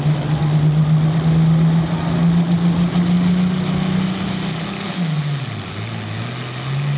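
Farm tractor's diesel engine running loud at high revs, its pitch climbing slowly. A high whine rises with it. About five seconds in the engine note drops sharply, then picks back up.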